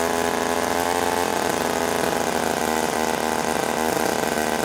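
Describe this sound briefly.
Small see-through Wankel rotary engine running at high, steady revs, giving a buzzing, even tone.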